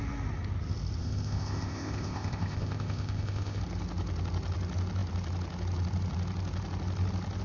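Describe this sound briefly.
Huina RC excavator's electric motors whining as it works its arm and bucket into a dirt pile, over a steady low hum.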